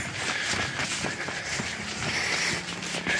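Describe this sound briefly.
Footsteps of a person walking at a steady pace on a rocky dirt trail, with a steady high drone underneath.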